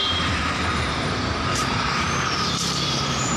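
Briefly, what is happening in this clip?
Steady road traffic noise.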